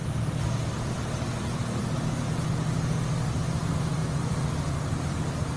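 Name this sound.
vehicle interior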